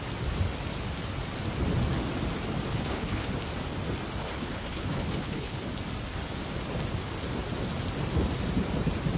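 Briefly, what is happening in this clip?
Steady rain falling, with low rolls of thunder.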